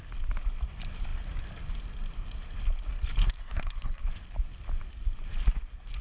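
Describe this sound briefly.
E-bike ridden fast over a rough dirt trail: a rumble of wind and riding noise on the microphone, with frequent clicks and rattles as the bike jolts over bumps.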